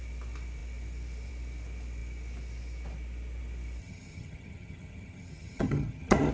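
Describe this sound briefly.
Knocks and clunks of wooden boards and a plastic tub being handled while a fuming chamber is set up.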